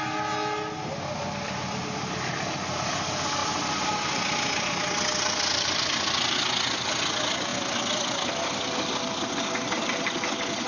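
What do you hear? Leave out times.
A passenger train passing at speed.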